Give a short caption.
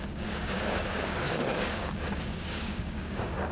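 New, stiff yellow sponges squeezed by hand in thick cleaning-product foam.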